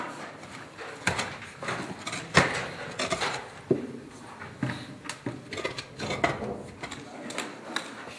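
Irregular clinks and knocks of hand tools striking stone and metal, with scraping in between and one sharper strike about two and a half seconds in.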